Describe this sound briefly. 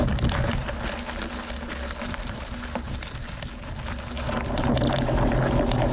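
Mountain bike riding on a loose gravel road, its tyres crunching over stones and the bike rattling with frequent clicks.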